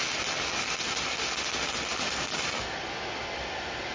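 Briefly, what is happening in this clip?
Stick-welding arc from a 3 mm TMU-21U electrode at 120 A on a vertical joint, powered by a Wert inverter welder with a choke.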